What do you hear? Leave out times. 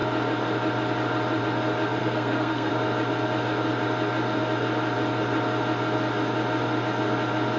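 Metal lathe running steadily on slow power feed, its tool taking a light facing cut across the muzzle of a Winchester 1886 rifle barrel: an even motor and gear hum with several steady tones over it. To the machinist the cut sounds like it will not quite clean up the muzzle face.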